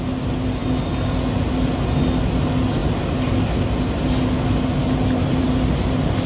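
Steady room hum of ventilation and machinery in a fast-food restaurant, an even rushing noise with a low steady tone running under it.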